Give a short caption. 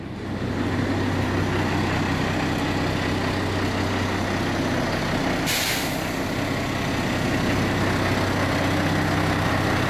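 MAN 19.403 tipper truck's diesel engine idling steadily.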